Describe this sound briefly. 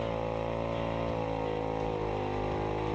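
Vintage two-man chainsaw running and cutting through a large log, its engine note wavering and dipping under the load of the cut.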